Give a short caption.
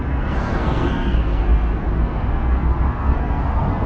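Traffic on a city street.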